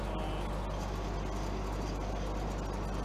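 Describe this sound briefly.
JCB Fastrac 3230 tractor's diesel engine idling steadily, heard up close at the front of the machine.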